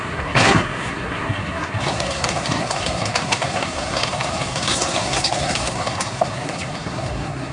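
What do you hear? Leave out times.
Kitchen cooking sounds.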